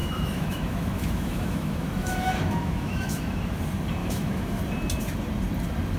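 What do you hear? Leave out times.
Loaded coal hopper cars rolling slowly over the rails, a steady low rumble with a few brief faint wheel squeals and light clicks.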